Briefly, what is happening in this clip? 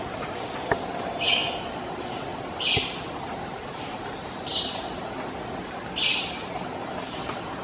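Rainforest ambience: a steady high insect drone.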